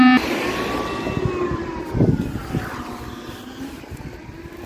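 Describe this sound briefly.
Civil-defence siren wailing with a slowly falling and rising pitch during the annual siren test.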